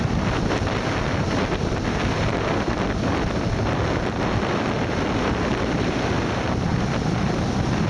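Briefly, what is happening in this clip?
Heavy wind rushing over the microphone of a motorcycle riding at steady speed on a gravel road, with the BMW R1200GS Adventure's boxer-twin engine running steadily underneath.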